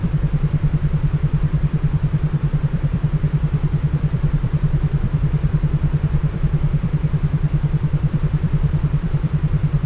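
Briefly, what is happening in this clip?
A steady low droning tone with a fast, even pulsing, over a constant hiss of noise. It is a brainwave-entrainment beat, the kind of tone track made for headphone listening to induce a mood or sensation.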